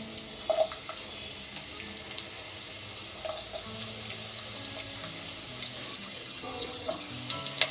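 Chopped onion and garlic sizzling in hot oil in a non-stick kadai, a steady hiss with scattered crackling pops. A few sharp knocks of the spatula against the pan, the loudest near the end.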